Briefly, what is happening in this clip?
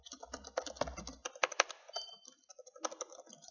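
Fast typing on a computer keyboard: runs of rapid keystrokes broken by short pauses.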